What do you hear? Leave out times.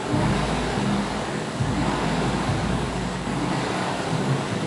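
Air-resistance rowing machine's fan flywheel whooshing under hard rowing, the rush of air surging and fading with each stroke.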